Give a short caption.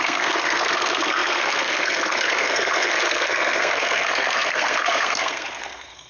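A small motor in a miniature model engine runs steadily with a fast buzzing rattle, driving a belt-driven toy water pump whose jet splashes into a tank.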